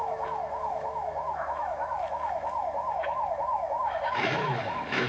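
Siren wailing in a rapid, even up-and-down warble, about three sweeps a second. Other lower sounds join in under it near the end.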